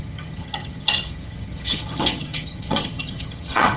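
Metal parts clinking and knocking as a steel rod is handled and fitted into the lathe's painted metal housing: about half a dozen sharp clinks, the loudest near the end.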